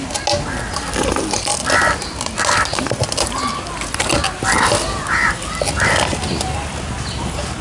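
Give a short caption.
Scattered sharp clicks and soft handling noises of a chicken carcass being cut and skinned by hand, with short high calls now and then.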